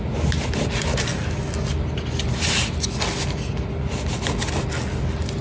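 A kitchen knife cutting through a croissant on a plastic cutting board: faint crackling and rasping of the flaky crust, with small ticks as the blade works through.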